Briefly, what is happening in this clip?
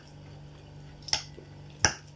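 Close-miked eating: a person chewing a mouthful of stewed cabbage and potato, with sharp, irregular wet clicks from the mouth and the fork working in the food on the plate. A steady low hum runs underneath.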